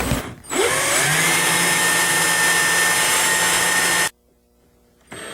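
Cordless drill driving screws up into the underside of a router table: the motor winds up with a rising whine, runs steadily for about three and a half seconds, then stops abruptly.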